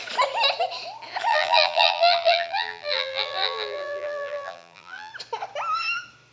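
Children laughing and giggling, high-pitched, with a drawn-out held voice in the middle and two brief lulls near the end.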